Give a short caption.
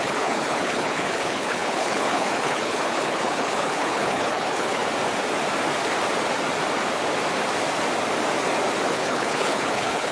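Steady rush of churning whitewater rapids, a continuous dense noise of fast river water breaking over rocks.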